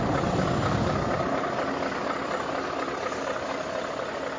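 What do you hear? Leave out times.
Scania S520's 16-litre V8 diesel idling steadily.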